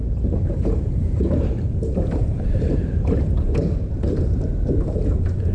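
Steady, loud wind buffeting the microphone on a small boat, with choppy water lapping against the hull and a few light clicks.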